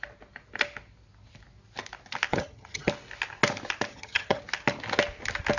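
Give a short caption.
Small clicks and scrapes of hands working a manual backpack sprayer's brass pump piston and rubber packing cup with pliers, fitting the packing turned over to make the pump build pressure.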